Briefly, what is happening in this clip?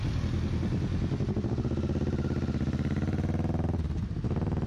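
Motorcycle engines running close by as bikes pass at low speed, their pitch rising and falling with the throttle several times. A steady drone of traffic runs underneath.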